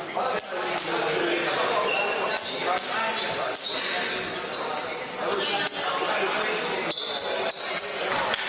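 Indistinct chatter of several people echoing in a large tiled hall, with scattered sharp clicks and knocks throughout.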